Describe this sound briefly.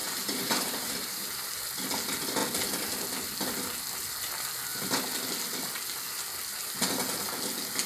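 Pots boiling hard on a stove: eggs boiling in a saucepan of water and a plantain-and-sausage stew bubbling.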